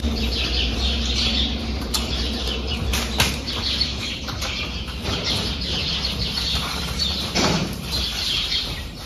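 Small birds chirping continuously over a low steady hum that stops about eight seconds in, with a few soft knocks.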